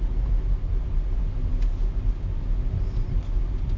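Steady low rumble of a car's engine and road noise, heard from inside the moving car.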